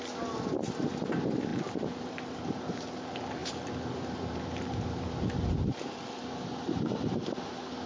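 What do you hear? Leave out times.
Indistinct talk.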